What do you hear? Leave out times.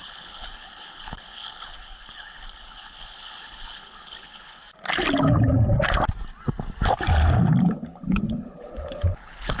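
Pool water splashing and lapping against the camera as someone wades through a wave pool.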